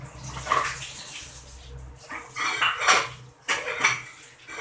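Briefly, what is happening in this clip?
Cassava leaves being washed by hand in a stainless-steel sink: several separate bursts of splashing water and wet leaves rustling.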